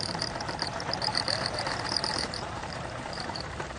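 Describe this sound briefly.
Engines of a column of cruiser motorcycles running together as they ride slowly in a group, heard from one of the bikes in the line.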